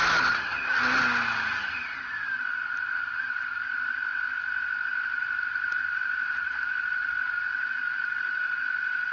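Rage buggy's Kawasaki ZZR1400 four-cylinder engine at high revs, cut off sharply about half a second in. The revs fall away over the next two seconds, then it runs steadily at low revs with a constant high whine.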